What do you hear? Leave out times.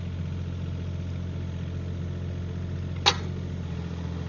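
Mini excavator engine running steadily, driving a hydraulic earth auger as it bores into and lifts out of soil.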